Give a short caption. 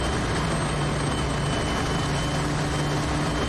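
Quest Kodiak's single PT6A turboprop engine and propeller running at reduced landing power, a steady low drone with hiss, through the final flare, touchdown and rollout on a grass strip.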